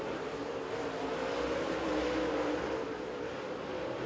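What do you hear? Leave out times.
Super late model dirt race car's V8 engine running at speed around the track, its pitch wavering slightly with the throttle.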